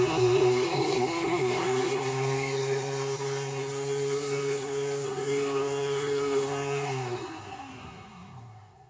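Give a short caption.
DeWalt DW735 two-speed thickness planer running with a steady whine from its 15-amp motor and three-knife cutterhead while a pine board feeds through.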